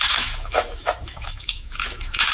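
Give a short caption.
Baby macaque biting and chewing crisp dried vegetable chips.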